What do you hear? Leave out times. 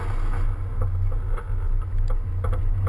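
A BMW 335d driving on packed snow, heard from a camera mounted on its flank. Wind buffets the microphone as a heavy, steady low rumble over the car's tyre and road noise.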